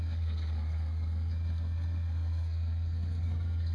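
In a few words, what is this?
buggy engine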